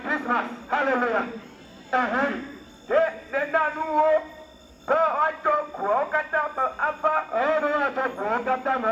Unnamed Road, Kpando, Ghana - Church of ARS
Church of ARS in Kpando
14 August, ~18:00